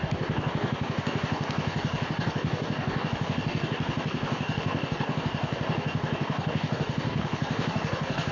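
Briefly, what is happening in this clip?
Motorcycle engine idling steadily with a fast, even beat after the bike comes to a stop.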